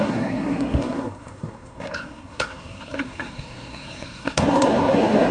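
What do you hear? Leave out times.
Blowtorch flame running steadily as it melts aluminium drink cans.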